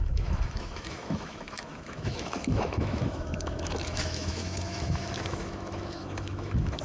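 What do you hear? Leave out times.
A spinning rod and reel handled in a small boat.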